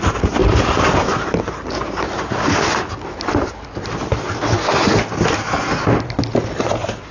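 Cardboard boxes rustling and scraping as a shoebox-style boot box is slid out of a cardboard shipping box, with scattered knocks and a sharper thump near the end as a box is set down on a wooden table.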